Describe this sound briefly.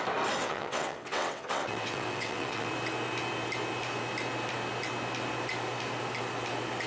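Mechanical power hammer pounding red-hot steel blade stock on its anvil in rapid, evenly repeated blows.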